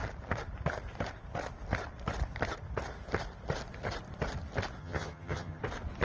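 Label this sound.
footsteps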